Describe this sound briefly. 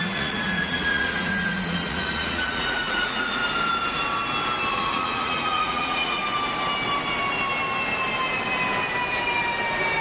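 A tuned hatchback's engine running on a chassis dynamometer. It holds a steady speed.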